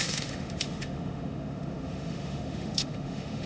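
A few short rustles and crinkles from takeout food and its wrapping being handled while eating, over a steady low hum.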